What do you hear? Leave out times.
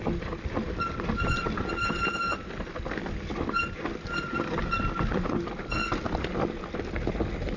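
Mountain bike descending a rocky, gravelly trail: the tyres and frame rattle and knock over rocks under a steady rumble of riding noise. The disc brakes squeal in short high-pitched bursts again and again as the rider brakes.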